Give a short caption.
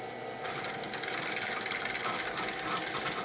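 A few clamp clicks.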